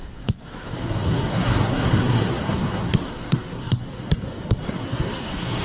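A hand-held stone pounding wild almonds against a flat stone to crack the shells: two sharp knocks at the start, then a run of five about every 0.4 s from about three seconds in. Steady surf noise throughout.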